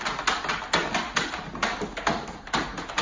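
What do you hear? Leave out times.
A puppy's paws scrabbling fast at the floor of a plastic storage tub.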